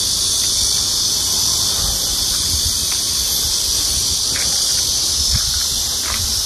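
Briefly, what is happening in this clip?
Steady high-pitched chorus of summer insects droning without a break, with a few scattered clicks of footsteps and phone handling and a low rumble underneath.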